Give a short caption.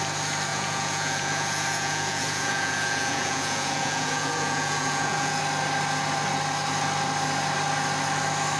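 Mild-steel tube mill running: a steady machine hum from its drive and forming rolls.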